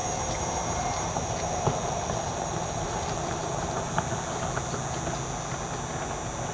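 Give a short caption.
Distant 2008 Yamaha FX HO Cruiser personal watercraft running at speed, a faint engine drone that slowly fades as it moves away, under a steady high-pitched hiss.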